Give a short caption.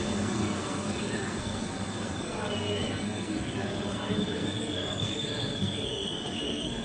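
Passenger coaches of an ÖBB Nightjet night train rolling past along the platform, with steady rolling noise and some clickety-clack from the wheels. Wheel squeal rises and fades in several high tones that drift slightly in pitch.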